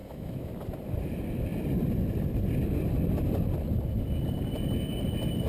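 Riding motorcycle heard from a bike-mounted camera: low wind and engine noise on the microphone that builds about half a second in as the bike picks up speed out of a hairpin, then eases slightly near the end going into the next bend. A faint high whine runs through the second half.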